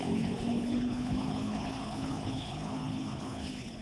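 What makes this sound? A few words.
vehicle engine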